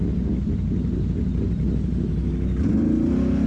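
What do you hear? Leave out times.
ATV engine running under throttle on a muddy, water-filled trail, its revs rising and falling as it is ridden.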